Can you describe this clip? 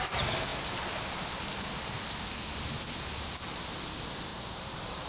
Soundscapes > Nature
Chipping sparrow / Bruant familier Tascam DR-60 RodeNTG3